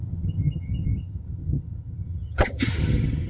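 Two loud rifle shots about a second apart, the second followed by a brief metallic ring.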